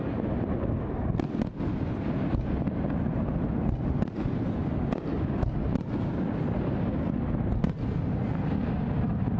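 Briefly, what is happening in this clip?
Fireworks display.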